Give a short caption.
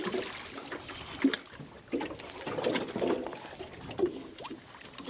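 Lake water sloshing and splashing against the hull of a small aluminum fishing boat, with scattered knocks and rustling from rod and landing-net handling as a fish is netted.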